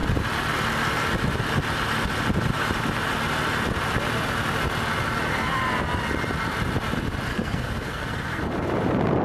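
Motorcycle riding along a paved road, its engine running steadily under heavy wind and tyre noise on the microphone.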